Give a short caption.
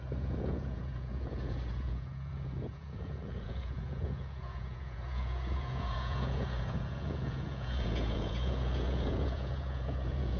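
Small crawler bulldozer's diesel engine running as the dozer pushes soil.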